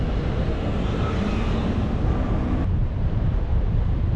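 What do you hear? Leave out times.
Wind rushing over the microphone during a bicycle ride, over a low rumble of city traffic.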